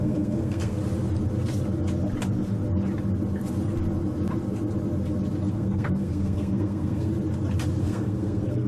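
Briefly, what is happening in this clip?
Inboard marine diesel engine of a sailboat running steadily, with a few light clicks over it.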